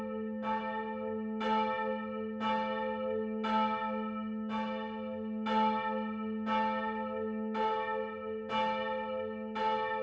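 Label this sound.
church bell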